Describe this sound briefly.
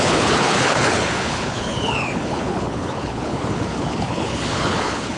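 Small waves breaking and washing up on a sandy beach.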